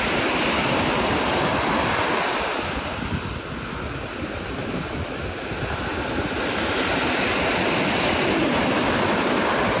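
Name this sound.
ocean waves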